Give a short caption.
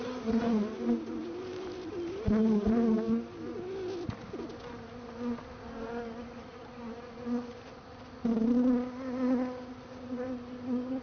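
A swarm of honey bees buzzing.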